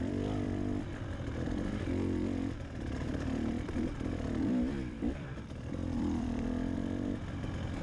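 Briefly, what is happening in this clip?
Enduro motorcycle engine heard close up from the rider's point of view, its pitch rising and falling again and again as the throttle is opened and closed.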